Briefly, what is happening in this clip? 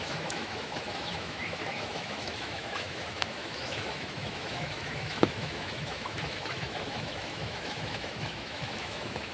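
Steady hiss of water.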